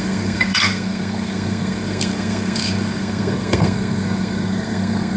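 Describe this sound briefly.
Steady low kitchen hum, with occasional clinks and clatters of a spatula against a frying pan and of a pan lid being handled.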